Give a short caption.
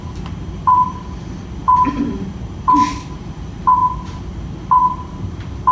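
Video countdown leader beeping through a classroom's speakers.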